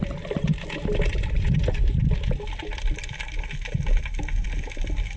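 Underwater sound picked up through an action camera's waterproof housing: a muffled steady water rush scattered with many small clicks, and a few dull low thumps.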